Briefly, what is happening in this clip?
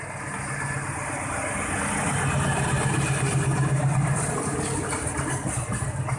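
Diesel locomotive hauling tank wagons approaching along the track.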